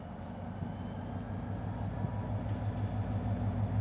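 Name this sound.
diesel locomotive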